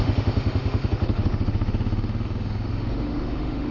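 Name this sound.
engine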